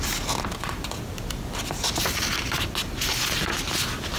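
Paper pages of a paperback picture book rustling and crinkling faintly as a page is turned, with scattered small crackles.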